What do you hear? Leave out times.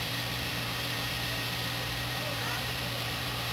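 Southern Railway 4501, a 2-8-2 Mikado steam locomotive, simmering with a steady hiss of steam over a low hum and a regular low pulsing.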